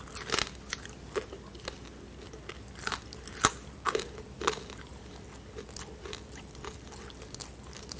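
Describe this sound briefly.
Close-miked chewing of a pork dumpling.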